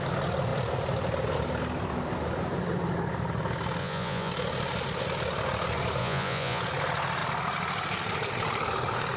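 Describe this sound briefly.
Brush Class 31 diesel locomotive working under power as it approaches with a test train.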